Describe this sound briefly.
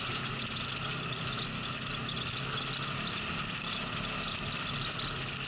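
Polaris RZR side-by-side's engine running under way over gravel.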